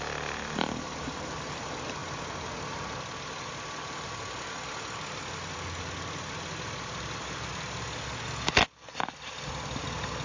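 Infiniti I30's V6 engine idling steadily with the hood open. There is a short knock about half a second in and a sharp, loud knock with a brief drop in sound about eight and a half seconds in.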